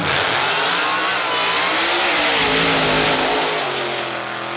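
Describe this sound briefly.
Drag racing cars' engines revving up and down in repeated sharp blips, with stretches of steadier running and noise between.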